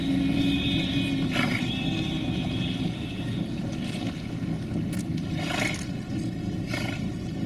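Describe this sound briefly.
Giant otters calling in alarm at a jaguar on the bank: a series of short, sharp snorts and barks.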